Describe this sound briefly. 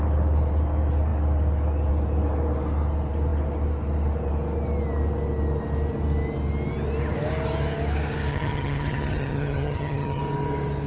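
Cetara RC plane's motor whining as it flies a low pass.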